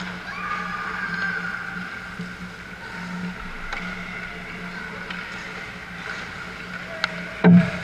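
Indoor ice rink during a youth hockey game: a steady low hum with faint, distant children's voices and skating. Near the end, two sudden thumps close by about half a second apart, the first one loud.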